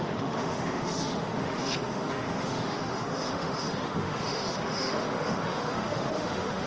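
Many small birds chirping and twittering in short, quick calls, over a steady low rumble of background noise.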